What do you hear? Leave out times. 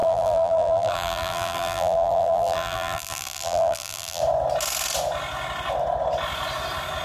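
Electric gear motors of a Huina radio-controlled excavator whining steadily as the arm and bucket work, with short hissing rushes of sand being scraped and poured.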